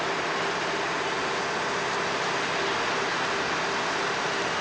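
Heavy crane engine running steadily: a loud, even drone with a constant hum.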